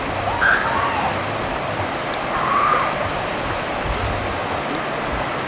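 River water rushing over rapids, a steady hiss, with two short faint higher-pitched sounds over it about a half and two and a half seconds in.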